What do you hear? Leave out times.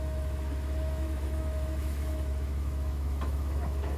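Caterpillar E120B hydraulic excavator working, its diesel engine a steady low drone under load as the bucket digs into a pile of rock and soil.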